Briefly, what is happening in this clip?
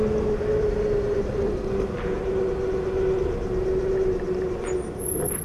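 Electric pit bike's 72 V, 3000 W motor and chain drive whining at speed over rushing wind noise.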